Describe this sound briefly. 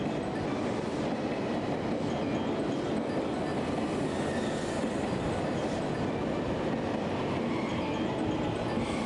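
JR West 283 series tilting electric express train running into the station and slowing to a stop, with a steady rumble of wheels on rail.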